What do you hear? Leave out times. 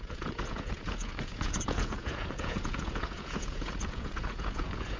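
Mountain bike descending a rocky trail: tyres and frame clattering and rattling over rocks in a dense, irregular run of knocks, over a low rumble.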